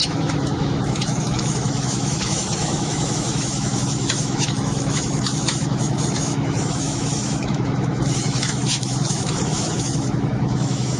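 Sportfishing yacht's engines running steadily, a loud, even low hum, with a few faint clicks scattered over it.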